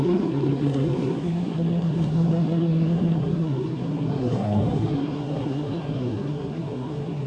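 Low, steady rumble of a car's engine and road noise heard from inside the cabin, gradually getting quieter.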